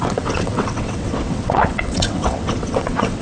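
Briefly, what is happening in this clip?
Close-miked chewing of a sugar-coated pastry: crisp crunching bites and wet mouth sounds, with a few sharper crunches along the way.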